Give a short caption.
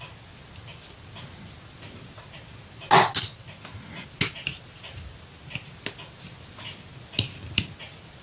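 Small, sharp metal clicks and taps of steel tweezers and a watchmaker's screwdriver against a 1930s Junghans watch movement and its metal holder, scattered and irregular.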